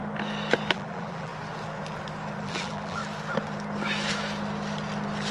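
A steel T-post being rocked against a 2x4 lever with a metal plate clipped onto it: a few sharp clicks and some rustling over a steady low hum. The post is not budging; it is set too deep for the lever to lift it.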